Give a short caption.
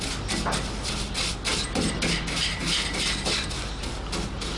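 Small paintbrush dabbing and scrubbing rust converter and sealer onto bare, rusty steel sill metal, a quick run of scratchy ticks and scrapes.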